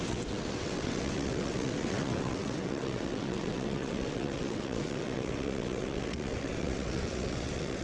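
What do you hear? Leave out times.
Ocean surf washing in over the sand at the shoreline, a steady rush of water with wind buffeting the microphone.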